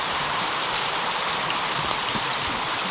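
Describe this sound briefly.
Small forest stream running over a shallow cascade: a steady rush of water, with a few faint scattered ticks.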